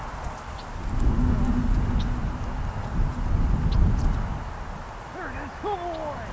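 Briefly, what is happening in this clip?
Wind rumbling and buffeting on the microphone, rising and falling in strength.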